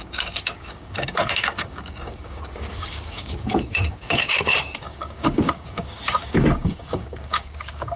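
Metal hand tools and engine parts clinking and tapping as they are handled, in short irregular clusters of clicks and knocks.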